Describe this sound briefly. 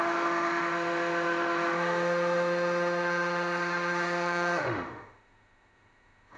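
Dremel rotary tool motor driving the tool rest's cutter, running with a steady whine.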